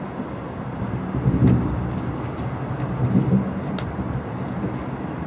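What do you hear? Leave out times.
Distant fireworks shells bursting.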